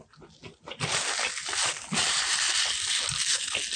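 Crinkling and crunching of a fried-chicken takeout meal close to the microphone. It starts about half a second in and lasts about three seconds.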